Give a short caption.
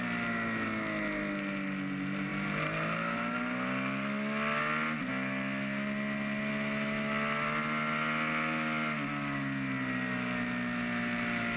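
2012 Triumph Street Triple R's 675 cc inline-three engine at hard track pace, heard from on board the bike.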